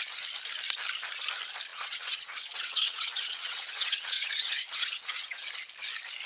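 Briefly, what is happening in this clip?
Underwater ambience in a kelp forest: a steady, dense, fine crackling hiss, mostly high in pitch, with no low rumble.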